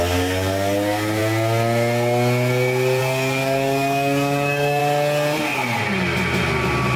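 Tuned Simson two-stroke moped engine with a 130 cc cylinder and auxiliary exhaust ports, driving the roller of a dyno during a power run. Its pitch climbs steadily for about six seconds, then the throttle closes and the revs fall away.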